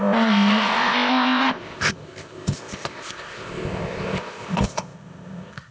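An engine revving up, its pitch rising steadily for about a second and a half, then cut off abruptly. After the cut comes a quieter steady engine hum inside a motorhome's cabin, with scattered clicks and knocks, one louder knock near the end.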